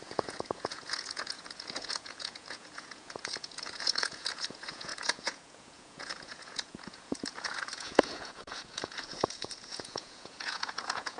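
Paper template crinkling and rustling as it is handled and peeled off a plastic cutting board, in on-and-off bursts with a few sharp taps and clicks.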